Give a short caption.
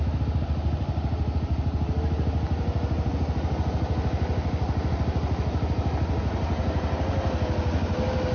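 Isuzu light truck's diesel engine labouring up a steep dirt climb in low gear, growing louder as it comes close.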